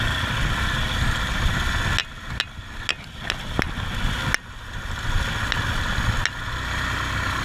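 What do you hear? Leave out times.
Motorcycle engine running steadily on a dirt track.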